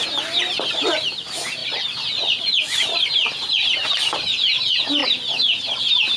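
A flock of young poultry peeping without pause: short, high, falling peeps, several a second. Lower clucks from adult hens are mixed in.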